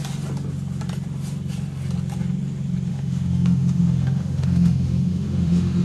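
Lawn mower engine running steadily, muffled through closed windows, growing louder as it comes closer. Light clicks and rustling of a ring-binder cash wallet's pages are heard over it.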